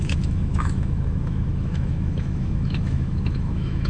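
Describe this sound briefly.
Biting into and chewing a soft, untoasted jalapeño cheddar bagel with cream cheese.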